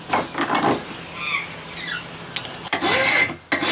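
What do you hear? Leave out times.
Flat hand file scraping across a steel bolt held in a vise.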